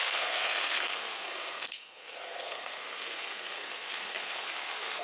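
Dry grass kindling catching fire in a small stone fire ring: hissing and crackling loudly at first, then a single sharp snap about one and a half seconds in. Near the end the fire burns more fully with a dense, steady crackle.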